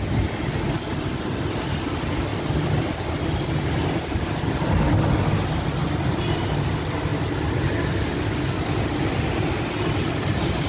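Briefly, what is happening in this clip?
Heavy rain falling steadily, with cars passing on a wet road.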